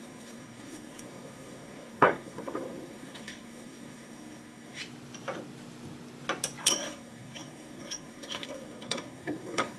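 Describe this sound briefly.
Light metallic clicks and taps from screws and a hand tool being handled against the gearbox of an Atlas lathe during disassembly, scattered and irregular.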